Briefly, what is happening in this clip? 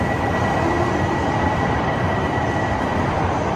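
Shinkansen bullet train moving along the platform in Ueno's underground station, a steady loud rumble of wheels and running gear.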